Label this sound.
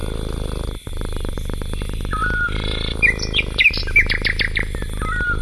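bird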